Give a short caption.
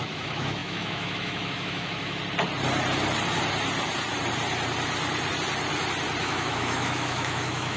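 John Deere 5050D tractor's three-cylinder diesel engine running steadily under load as it drives a rotary tiller through wet paddy mud.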